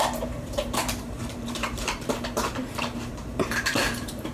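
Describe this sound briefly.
Handling noise: irregular light taps, knocks and rustles as hands rummage among squishy toys and a drawstring cloth bag.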